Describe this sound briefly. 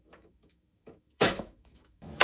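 Plastic wire harness push clips being pried out of a steel bracket with a trim removal tool. They come loose with sharp snaps.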